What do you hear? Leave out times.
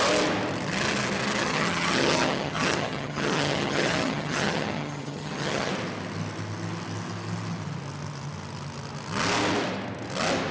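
Monster truck engine running loudly and revving in repeated surges.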